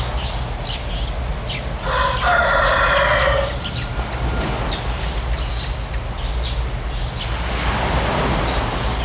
楓港海提, Fangshan Township - In the morning
In the morning next to the fishing port, Chicken crowing, Bird cry, Sound of the waves, Traffic sound
Zoom H2n MS+XY
Fangshan Township, Pingtung County, Taiwan, 28 March 2018, 05:03